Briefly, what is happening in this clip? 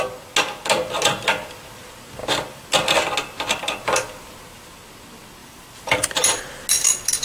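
Open-end wrenches clicking and clinking against brass compression fittings as the test pressure gauge's connections are tightened down: irregular clusters of light metallic ticks with short pauses between.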